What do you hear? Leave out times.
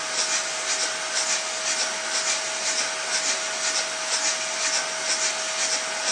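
Vacuum cleaner running steadily, supplying suction to a home-built bellows air engine.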